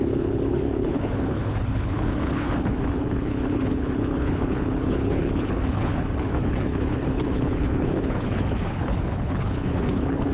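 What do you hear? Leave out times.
Yamaha Raptor 350 quad bike's single-cylinder four-stroke engine running under way.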